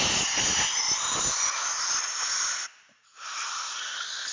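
Compressed-air blow gun hissing in two blasts, a long one of about three seconds, then a short pause and a shorter blast, blowing air under a rubber handlebar grip to slide it onto the clip-on bar.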